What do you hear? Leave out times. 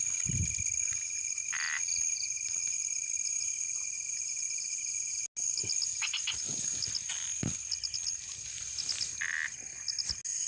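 Night chorus of crickets and other insects, a steady high trill, with repeated short frog calls over it. A few knocks and rustles come from brushing through the grass.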